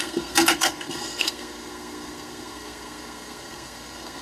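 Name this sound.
switch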